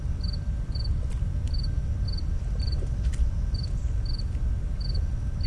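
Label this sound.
insect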